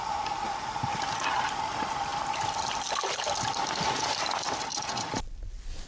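Water splashing and trickling as a hooked crucian carp is pulled up through the surface, loudest about three seconds in, over a steady faint whine. Near the end the sound changes abruptly to a quieter background.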